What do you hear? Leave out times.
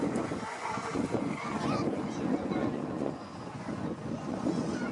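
Crowd of spectators talking and calling out over one another, a steady babble of many voices, with wind buffeting the microphone.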